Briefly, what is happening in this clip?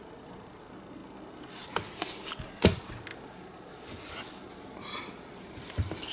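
Handling noises of a painting canvas being moved and lifted: rustling with scattered clicks and taps.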